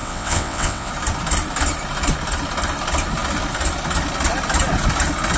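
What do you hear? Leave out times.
Massey Ferguson 50 hp tractor's diesel engine running with a rapid low chugging.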